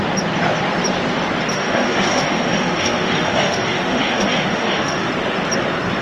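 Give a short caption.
Steady rain falling, with crickets chirping in evenly spaced, repeated chirps.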